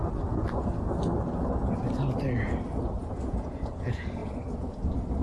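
Thunder rumbling over steady rain, with a few sharp crackles.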